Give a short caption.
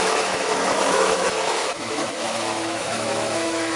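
Reciprocating saw cutting through a chrome truck bumper: the blade saws through the metal over the motor's steady running.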